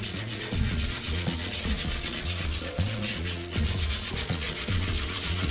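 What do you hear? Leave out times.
100-grit sandpaper on a sanding block rubbed back and forth on the engine block's water pump mounting face, scraping off old gasket and silicone residue in rapid, even strokes. Low tones that shift in pitch sit underneath.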